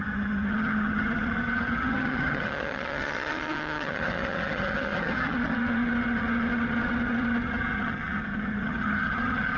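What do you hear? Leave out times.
Racing superbike engine heard from onboard, pulling hard under throttle.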